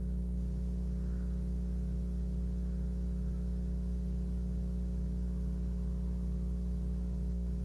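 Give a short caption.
Steady low electrical hum, a stack of unchanging tones that runs unbroken with no other clear event.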